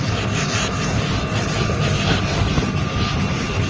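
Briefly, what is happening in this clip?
Steady scratchy rubbing of writing strokes on a board.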